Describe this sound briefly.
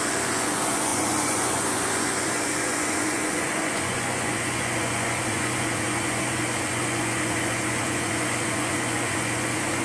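Sebo Automatic X1 upright vacuum cleaner running steadily on carpet, with a constant high whine over its motor noise.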